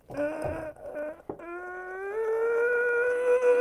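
A man singing without words: a couple of short notes, then a long note that slides up in pitch and is held for over two seconds.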